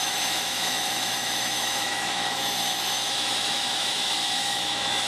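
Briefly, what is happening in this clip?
Cabinet table saw running and ripping wooden boards along the fence, a loud steady machine noise.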